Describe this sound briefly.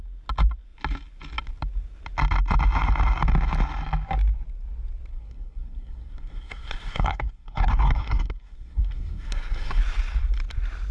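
Skis scraping and hissing over packed snow on a downhill run, with wind rumbling on the camera microphone. The noise surges and drops again and again, with brief lulls.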